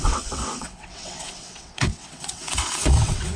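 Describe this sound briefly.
Plastic clip tabs of a 2002 Volvo V70's gear-selector trim surround snapping loose as the panel is pried up.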